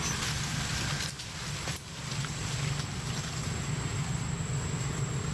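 A motor vehicle engine running steadily, a low continuous hum, with a thin high steady tone above it and a couple of brief rustles.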